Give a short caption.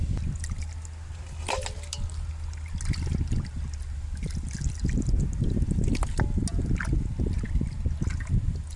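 Raw chicken pieces being washed by hand in a steel bowl of water: water sloshing, trickling and dripping as the pieces are rubbed and lifted out.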